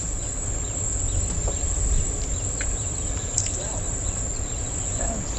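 Open-air river ambience: a low rumble of wind on the microphone with a steady high-pitched insect drone and a few faint ticks; a voice starts near the end.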